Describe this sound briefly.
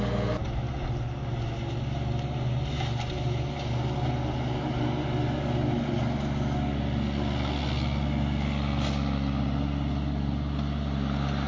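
MultiOne mini loader's engine running steadily under load as it drives a front-mounted mower attachment cutting grass.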